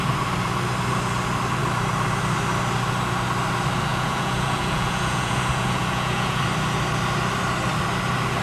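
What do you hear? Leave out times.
Farm tractor engine running steadily as it works along the crop rows, a constant low drone.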